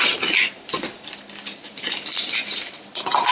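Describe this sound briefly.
Plastic bag and oxygen absorber packets crinkling and rustling in irregular bursts as they are handled.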